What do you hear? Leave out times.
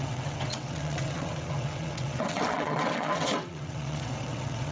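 Excavator-mounted Baughan's 18-inch bucket concrete crusher at work, concrete rubble clattering and crunching inside it over the steady run of the excavator's engine.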